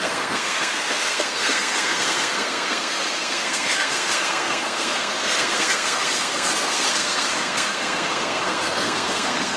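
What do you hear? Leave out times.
Freight train of loaded railroad tank cars rolling steadily past at close range, steel wheels running over the rails in a continuous clatter.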